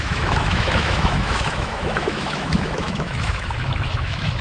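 Paddle strokes splashing and choppy waves lapping against a folding touring kayak's hull, with wind noise on the microphone.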